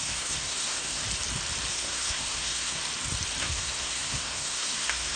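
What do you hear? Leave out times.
Steady hiss of water running into a bathtub.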